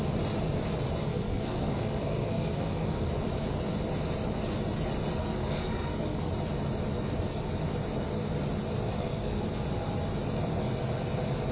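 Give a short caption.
Engine and road noise inside a moving double-decker bus, East Yorkshire's bus 788: a steady low drone.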